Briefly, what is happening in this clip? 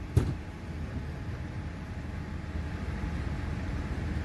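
Steady low rumble of cabin noise inside a Boeing 787-8 Dreamliner as it moves on the ground.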